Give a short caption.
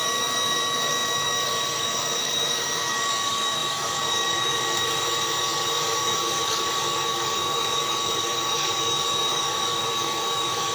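Laser engraving machine running: a steady mechanical whine, with several high tones held over a hiss.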